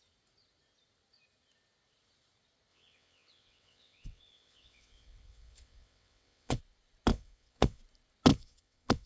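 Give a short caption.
Axe chopping a thin wooden stick held upright on a stump.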